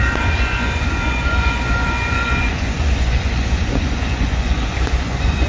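Distant locomotive whistle, the steam whistle of Canadian Pacific 2816, sounding one long held chord of several notes that stops about two and a half seconds in, over a steady low rumble.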